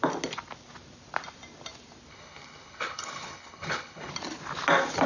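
Tableware being handled on a table: a few separate sharp knocks and clatters, the loudest about four and a half seconds in.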